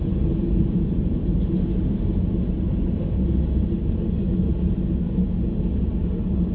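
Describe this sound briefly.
Freight train of hopper and autorack cars rolling steadily through a road crossing, a continuous low rumble of wheels on rails heard from inside a stopped car.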